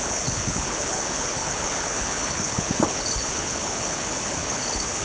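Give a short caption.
Evening insect chorus of crickets and katydids: a steady high buzz.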